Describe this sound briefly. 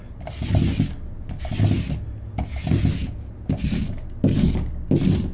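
Trading cards being slid and flipped one after another by hand.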